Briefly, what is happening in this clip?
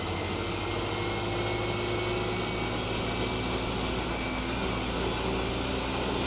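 Interior sound of a 1996 RTS Nova transit bus: the engine idles.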